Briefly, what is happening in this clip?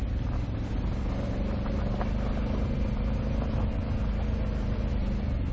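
Honda Africa Twin 1100 DCT's parallel-twin engine running steadily while the motorcycle rides along a gravel road. Heavy wind noise on the microphone and a few small ticks from gravel under the tyres.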